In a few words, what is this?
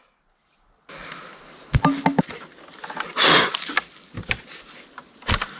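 hammering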